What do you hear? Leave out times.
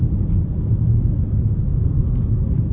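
A steady low rumble.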